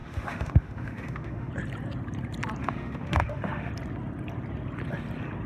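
Steady low running of a nearby outrigger boat's engine, with two brief sharp splashes close to the microphone, about half a second in and again halfway through.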